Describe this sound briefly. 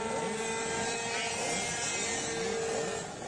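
Several racing scooters' small engines running on the starting grid, blipping their throttles in many short overlapping revs.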